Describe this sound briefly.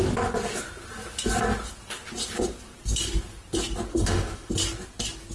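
Stainless steel mixing bowl knocking and scraping in many irregular small clanks as risen bread dough is worked out of it onto the worktop.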